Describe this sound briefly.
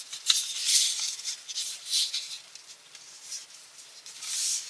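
A sheet of colored copy paper being folded and creased by hand: irregular rustling and crinkling with short sharp crackles.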